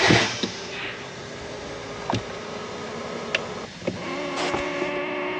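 BMW N55 engine being cranked over by its starter without firing, its injection and spark harness unplugged so the cranking only primes the oil system; the cranking cuts off about half a second in. A quieter steady hum follows, with a few light clicks.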